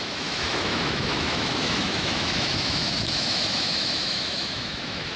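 Sea surf breaking and washing up a sandy beach, the hiss of the wash swelling in the middle and easing near the end, with wind buffeting the microphone.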